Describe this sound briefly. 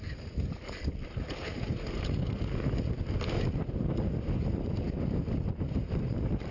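Mountain bike riding fast down a rough dirt trail, heard from a chest-mounted action camera: wind buffeting the microphone over tyre noise and a steady clatter of knocks from the bike over bumps.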